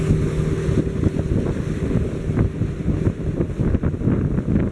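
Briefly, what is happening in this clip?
Motorboat under way at speed: a steady engine drone over water rushing and splashing past the hull, with wind on the microphone.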